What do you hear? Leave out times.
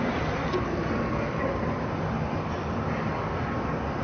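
A domestic cat purring, a steady low rumble with no break.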